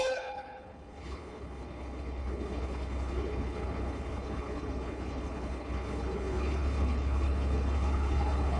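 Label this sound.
train whistle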